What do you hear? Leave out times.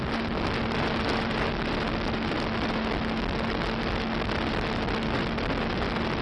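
Rushing airflow over an electric radio-controlled model aeroplane in flight, heard from a camera mounted on the plane, with the steady hum of its electric motor and propeller.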